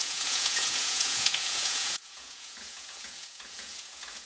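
Chopped onion hitting hot tempering oil in a non-stick pan, sizzling loudly. About two seconds in, the sizzle drops suddenly to a quieter frying hiss while a wooden spatula stirs the onion.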